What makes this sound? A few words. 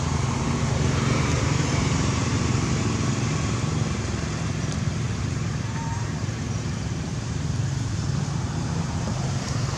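road traffic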